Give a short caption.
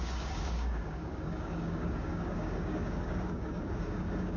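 A freshly rebuilt MerCruiser 350 Magnum (5.7 L small-block V8) inboard engine starts with a brief crank and catches almost at once.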